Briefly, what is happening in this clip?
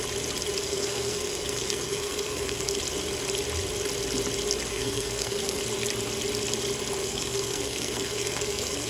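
Water pouring from the fill inlet of a Hotpoint HTW240ASKWS top-load washer into its stainless steel basket and onto the clothes, a steady splashing rush over a steady hum as the washer fills.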